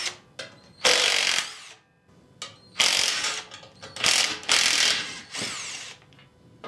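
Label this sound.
cordless drill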